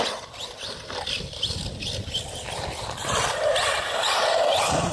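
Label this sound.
RC car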